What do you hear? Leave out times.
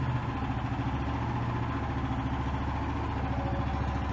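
The 13 hp single-cylinder petrol engine of a Motor Sich walk-behind tractor, running steadily at idle.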